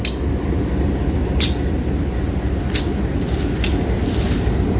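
Diesel locomotive engine running close by, a steady low rumble, with a sharp click about once every second or so.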